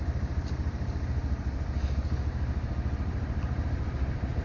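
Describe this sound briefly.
Honda Monkey 125's small single-cylinder four-stroke engine idling steadily, with an even low pulsing.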